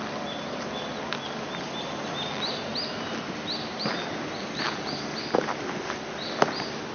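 Footsteps on dirt and stone under a quiet outdoor background, with a bird repeating short, high chirps several times a second. The chirps turn into pairs of rising notes from about two seconds in. A sharper footfall lands near the end as the walker steps onto the stone stairs.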